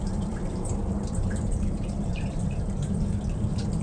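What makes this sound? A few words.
ambience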